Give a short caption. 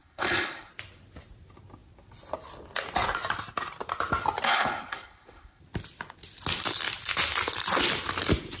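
Soft modelling clay and its plastic piping bags being squeezed, torn and pressed onto slime.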